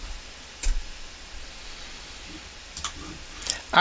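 A few separate, faint computer mouse clicks, spaced out, the loudest about a second in.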